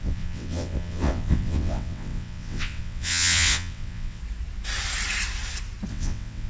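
Hand pump-pressure spray bottle spraying soapy water onto an inflatable boat's Halkey-Roberts valve, two hissing sprays: a short one about three seconds in and a longer one about four and a half seconds in. This is a soap-water leak test after tightening the valve.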